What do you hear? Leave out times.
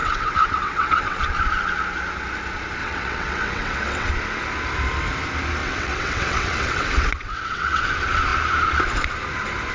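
Go-kart engine recorded onboard.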